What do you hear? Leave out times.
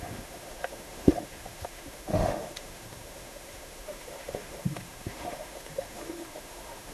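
Muffled underwater sound picked up from inside a sealed waterproof camera housing.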